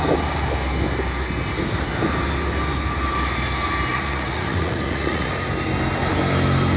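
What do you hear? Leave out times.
Jet airliner engines running at low power, a steady turbine whine that drifts slowly in pitch over a low rumble.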